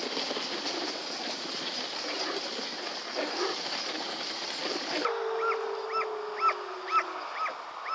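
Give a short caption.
Steady rushing noise of a dogsled running over snow behind its team.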